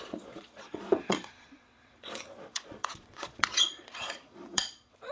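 Spoons clinking and scraping against bowls as sticky slime is stirred, in irregular sharp knocks.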